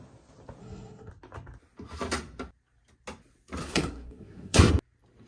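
Clothes rustling as they are pushed into a top-loading washing machine, with several short clunks from the machine's lid and dispenser, the loudest near the end.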